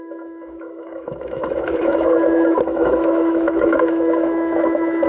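Audio from a spacewalk helmet camera: a steady mechanical hum with higher overtones, joined from about a second in by a rough rushing noise that swells and carries scattered sharp clicks and knocks.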